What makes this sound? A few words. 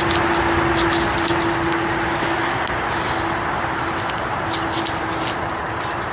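flaring tool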